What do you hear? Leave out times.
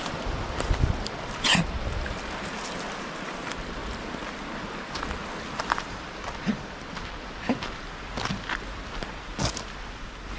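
Footsteps walking over dry leaves, twigs, gravel and grass.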